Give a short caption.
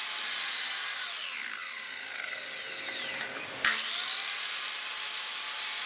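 Electric sliding compound miter saw cutting short blocks of pallet wood, one cut after another. Each time the motor spins up.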